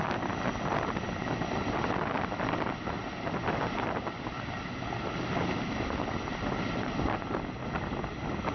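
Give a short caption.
Sikorsky S-64 Skycrane helitanker hovering low over the water to take on water through its snorkel: steady rotor and turbine noise with a thin high whine.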